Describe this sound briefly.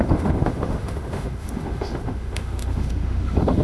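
Inside a vehicle driving on a rough dirt road: a steady low engine drone with frequent knocks and rattles from bumps.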